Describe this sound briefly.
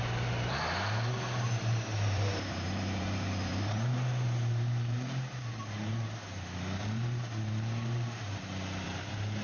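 Diesel semi-truck tractor revving hard again and again during a burnout, its engine note rising and falling over and over. A high wavering whine rides over the revs for much of the time.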